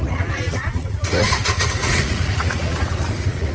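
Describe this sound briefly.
An engine running steadily with a low, even hum, under people's voices.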